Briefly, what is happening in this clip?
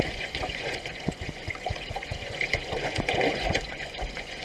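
Paddling a racing canoe at speed: water splashing from the paddle strokes and rushing along the hull, with frequent sharp splashes and drips close by.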